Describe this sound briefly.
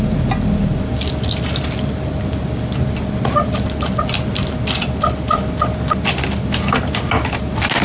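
A metal utensil tapping and scraping against the ceramic pot of an electric hot plate while crushing canned whole tomatoes.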